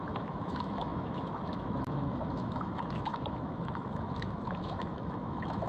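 Water lapping against the hull of a small outrigger boat drifting at sea, with scattered light splashes and knocks.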